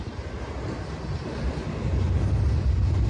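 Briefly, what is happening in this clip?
Double-stack intermodal container train rolling past.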